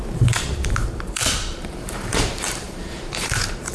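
Cardboard phone box being handled on a tabletop: a handful of sharp taps and clicks, the loudest about one and a half seconds in.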